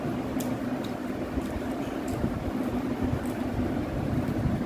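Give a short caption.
Electric fan running steadily with a low hum and rushing air, with a few faint clicks over it.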